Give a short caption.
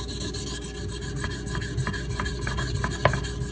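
CPM 3V steel knife blade being stroked repeatedly across a wet Shapton Pro water stone, a continuous scraping rasp made of many quick strokes.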